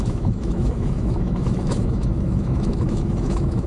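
A vehicle driving up a rough gravel road: a steady low rumble of engine and tyres, with a single knock about one and a half seconds in.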